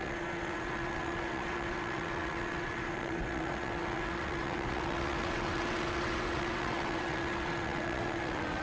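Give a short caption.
Electric brushless motor (NTM Prop Drive 35-30A 1400kv) spinning a 9x6 propeller on a Bixler 2 model plane, heard from its onboard camera.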